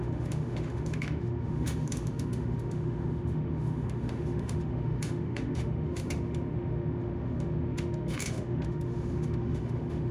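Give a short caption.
A small metal blade tool working against glass-bead vinyl wallpaper, making light scattered ticks and scrapes at irregular intervals. A steady low hum runs underneath.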